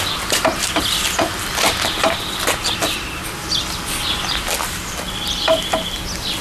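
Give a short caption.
Birds chirping over a low steady hum, with scattered sharp clicks and knocks as heavy webbing tow straps are handled and pulled taut.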